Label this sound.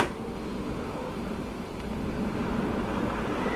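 rain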